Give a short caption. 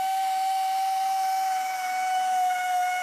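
Random orbital sander running with 2000-grit paper on epoxy resin, giving a steady high-pitched whine.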